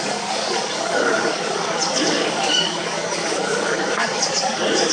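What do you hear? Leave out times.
Small birds chirping in short runs of three to five quick high notes, several times over, above a faint steady outdoor hiss.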